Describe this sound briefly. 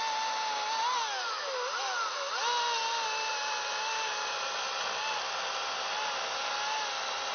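Atlas 80V brushless battery chainsaw cutting through a log: an electric motor whine with the chain rasping through the wood.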